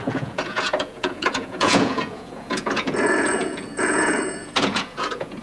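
A run of clicks and knocks, then a telephone bell ringing twice in quick succession, each ring under a second long.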